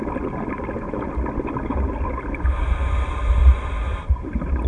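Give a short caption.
Scuba diver breathing through a regulator underwater.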